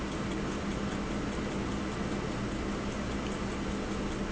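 A mechanical watch ticking faintly and quickly, about five ticks a second, over a steady low hum.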